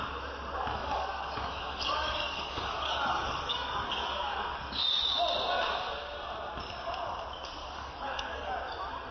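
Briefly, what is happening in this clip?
Spectators chatting in a gym, with a few basketball bounces on the hardwood.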